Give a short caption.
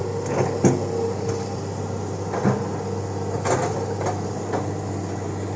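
Hitachi tracked excavator's diesel engine running steadily under load as the machine works, with scattered knocks and cracks from the bucket working among felled trees and earth.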